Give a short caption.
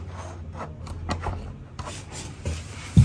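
Small metal clicks and clinks from a hand screwdriver, steel bolts and a TV wall-mount bracket as the bracket is screwed onto the back of a TV, in scattered irregular bursts.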